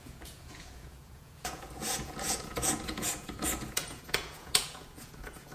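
Ratchet wrench clicking, starting about one and a half seconds in with a run of quick repeated strokes and ending with a few single clicks, as a small cap on the engine is tightened.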